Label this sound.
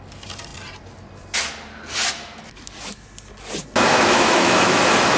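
printer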